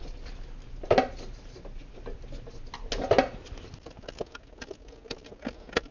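Spark plug wires being pulled off the distributor cap of a Chevy 350 V8 by hand: scattered small clicks and scuffs, with two louder scrapes about a second in and just after three seconds in.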